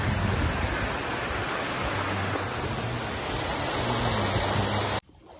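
Steady rush of fast-flowing stream water. It cuts off abruptly near the end, leaving a much quieter background.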